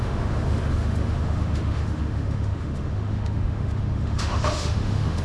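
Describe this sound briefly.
Steady low rumble of road traffic in a town street.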